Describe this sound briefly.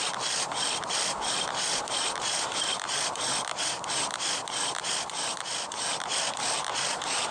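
Bow drill in use: a wooden spindle driven back and forth by a bow, grinding into a wooden hearth board in a steady rubbing rhythm, hot enough to smoke as it builds a coal of char dust.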